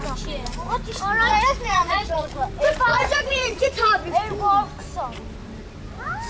Gyumri, Arménie - Children
While we were eating in a park, some children went and played around us. They were playing football with an old plastic bottle.